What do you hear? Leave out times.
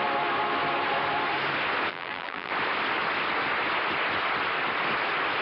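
Studio audience applauding on a 1950 radio broadcast recording.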